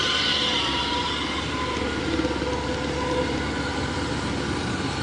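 Kubota DC-105X combine harvester's diesel engine running steadily as the machine crawls past close by, with a steady whine on top.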